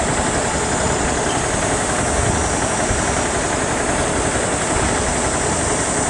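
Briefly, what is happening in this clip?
Freight train running on the rails as it moves off into the distance.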